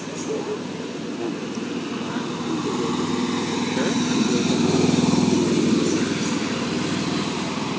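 An engine running steadily nearby, a low drone that swells louder toward the middle and then eases off a little, like a motor vehicle passing.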